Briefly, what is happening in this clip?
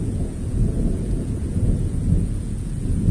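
Rolling thunder from a nearby thunderstorm.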